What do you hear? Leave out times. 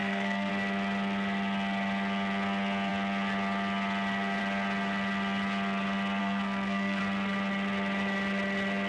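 Boat engine running close by at a steady, unchanging speed.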